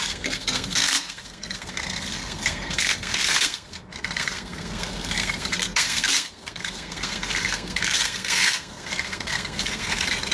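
Thin metal chain rattling and clinking against the steel rim of a tank hatch as it is paid out and drawn back up by hand, in repeated short jingles. A steady low hum runs underneath.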